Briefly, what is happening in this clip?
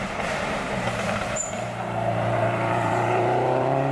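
A hillclimb race car accelerating through a hairpin and past.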